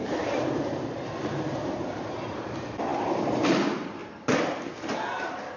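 Skateboard wheels rolling on a concrete floor, then a single hard clack of the board hitting the ground a little past the middle.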